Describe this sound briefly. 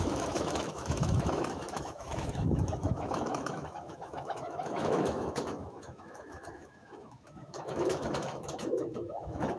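A flock of domestic fancy pigeons cooing on and off, with several dull low thumps among them.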